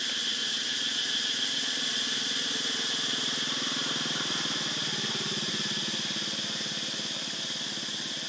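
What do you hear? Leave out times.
Steady, high-pitched chorus of forest insects droning without a break, with a single sharp click late on.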